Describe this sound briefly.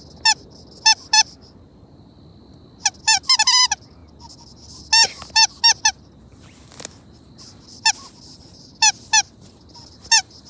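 Squeaky dog toy being chewed by a dog. It squeaks in quick runs of two to four short, high squeaks.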